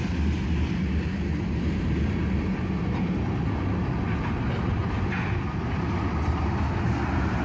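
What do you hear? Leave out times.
Freight cars of a long mixed freight train (covered hoppers and tank cars) rolling past close by: a loud, steady rumble of steel wheels on rail, broken by a few sharp clanks.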